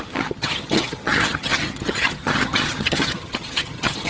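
Wellington boots treading and stamping on wet heavy clay in quick, irregular steps, a few a second: the clay being puddled in, packed down into a solid, watertight dam.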